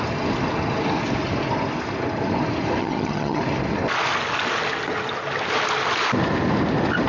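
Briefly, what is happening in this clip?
Wind buffeting the microphone and water rushing past a sailboat's hull as the boat moves under way.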